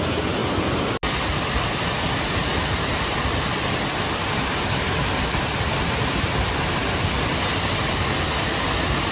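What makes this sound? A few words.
waterfall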